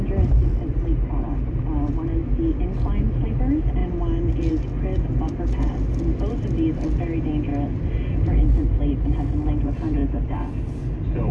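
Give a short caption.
Steady road and engine rumble inside a moving car's cabin, with muffled talk from the car radio underneath.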